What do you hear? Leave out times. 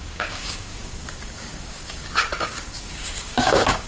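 A cardboard shoebox and the knit shoes inside it being handled: about five short, soft scrapes and rustles of card and fabric.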